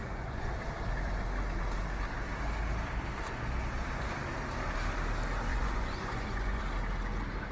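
Wind buffeting the microphone outdoors: a steady rushing noise with an uneven low rumble. A couple of faint, short, high chirps sound near the end.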